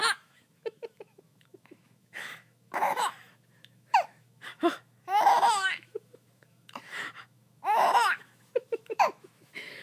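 A four-month-old baby boy laughing in a string of short bursts with brief pauses between them.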